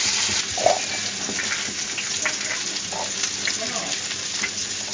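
Peeled garlic cloves and onion pieces tipped from a steel plate into a steel bowl, making scattered light clicks, over a steady sizzling hiss.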